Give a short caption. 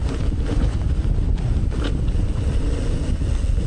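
Wind buffeting the microphone as a steady low rumble, with a few knocks and rattles from a mountain bike riding down rough ground.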